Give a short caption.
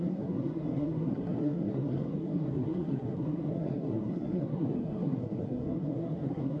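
Steady engine and airflow noise inside the cabin of a Boeing 737-800 in flight, with its CFM56-7B turbofans running. It is a loud, even, low rumble with a faint steady hum and no change in level.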